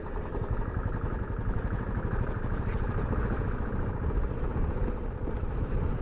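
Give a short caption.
Royal Enfield single-cylinder motorcycle engine running while the bike is ridden along the road, picked up by a helmet-mounted camera.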